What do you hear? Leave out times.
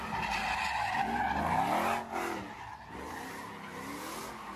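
Cars doing burnouts and donuts: engines revved up and down again and again, with tyres screeching on the pavement.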